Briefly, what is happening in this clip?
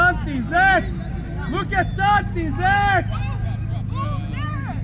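People shouting across a soccer pitch.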